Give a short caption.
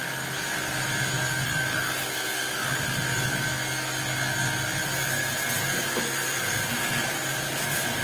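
Black+Decker Powerseries+ 16V MAX cordless stick vacuum running, its motor giving a steady whine over rushing air as it is pushed across a hard floor.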